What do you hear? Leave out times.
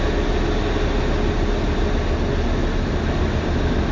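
Single-engine propeller light aircraft's engine and propeller running at a steady, even drone, heard inside the cockpit during approach and landing.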